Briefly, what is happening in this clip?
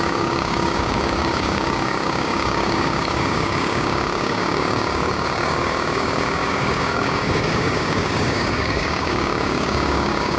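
Single-cylinder four-stroke 270cc Honda engine of a rental go-kart running hard at racing speed, heard from on board the kart. Its pitch rises and falls with the throttle through the corners.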